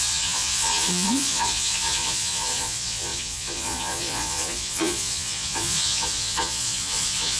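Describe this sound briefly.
Chopped garlic sizzling in a little oil in a small nonstick frying pan, stirred with a metal spoon that clicks against the pan now and then.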